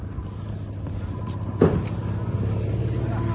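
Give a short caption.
A motor vehicle driving past close by.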